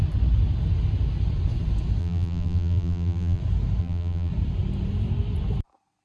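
Steady low road and engine rumble heard from inside a vehicle travelling on a motorway. It cuts off suddenly near the end.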